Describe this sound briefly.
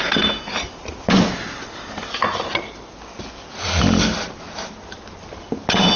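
Steel sprockets and flange bearings clinking and knocking against a steel shaft as they are slid along it and set in place. There are a few sharp metallic knocks with a short ring.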